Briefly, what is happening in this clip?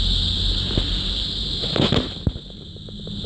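A few sharp clicks.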